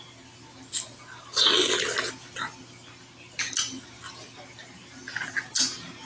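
Close-miked eating sounds as mussels and neckbone meat are picked apart and eaten by hand: a short slurp about two seconds in, and a few sharp clicks spread through the otherwise quiet stretch.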